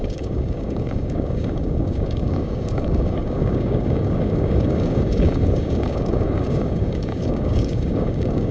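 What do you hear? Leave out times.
Mountain bike running down a rocky dirt singletrack: a steady low rumble of tyres and air over the microphone.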